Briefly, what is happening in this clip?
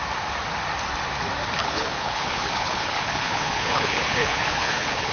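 A large pack of road-racing bicycles passing close by: a steady rush of tyres and freewheels.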